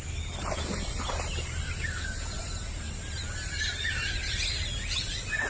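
Birds chirping and calling, several short calls clustered a few seconds in, over a steady low rumble, with a few faint knocks.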